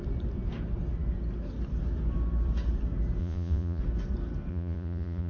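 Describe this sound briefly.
Steady low drone of a ferry's engines carried through the ship.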